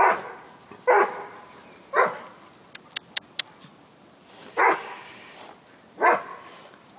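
A dog barking five times in short, sharp barks at uneven intervals, with a brief run of four faint clicks in the pause between the third and fourth barks.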